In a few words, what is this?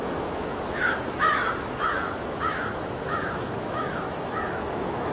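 bird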